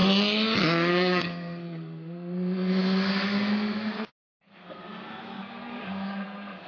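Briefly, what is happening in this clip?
Rally car engine at full throttle, its note climbing steeply as the car accelerates past.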